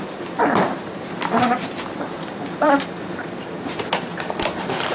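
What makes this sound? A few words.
puppy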